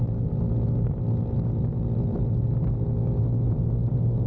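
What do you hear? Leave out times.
Ride-along sound of a Honda Ruckus-style scooter engine at wide-open throttle.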